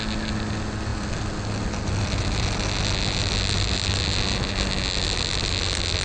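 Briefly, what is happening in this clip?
Radio-controlled model aircraft in flight, its motor droning steadily with a low pitch that sinks slowly.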